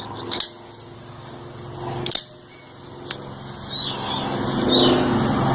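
Two sharp metallic clicks, the second louder and about two seconds in, as a steel lock ring is worked into its groove at the top of an RE4R01A automatic transmission's forward clutch drum. A low hum grows louder in the second half.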